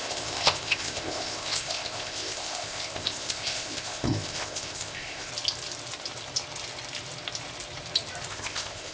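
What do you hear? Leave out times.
Lumpiang togue (bean-sprout spring rolls) deep-frying in hot oil in a wok: steady sizzling with scattered crackling pops and a few louder clicks.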